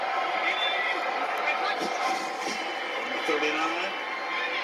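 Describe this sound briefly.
Television playing an American football broadcast: a steady crowd din with indistinct play-by-play commentary.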